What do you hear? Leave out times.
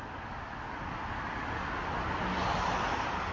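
Steady road traffic on a multi-lane avenue.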